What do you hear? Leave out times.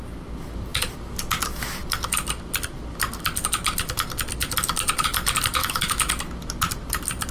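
Continuous typing on a split Ergodox Infinity mechanical keyboard with vintage Cherry G80-1813 MX Blue switches and DSA keycaps: a dense stream of clicky key presses.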